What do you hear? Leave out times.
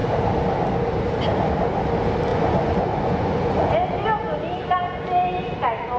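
Steady rumble of passing traffic with a constant hum.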